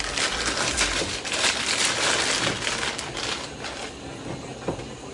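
Plastic bag of frozen spinach crinkling and rustling as it is squeezed and shaken out over a pot, dying down about three and a half seconds in.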